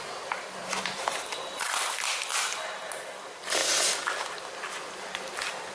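Fingers pressing and kneading thick old slime in a plastic tub: small sticky clicks and crackles, with one loud squelch just before four seconds in.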